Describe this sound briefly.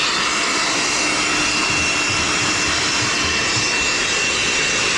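Handheld air blower running steadily, a loud rush of air with a thin high whine over it, blowing drill dust off the roof flashing and brickwork to clear it before sealant goes on.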